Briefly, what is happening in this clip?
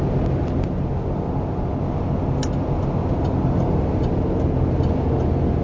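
Cabin sound of a 1975 Cadillac Sedan DeVille under way.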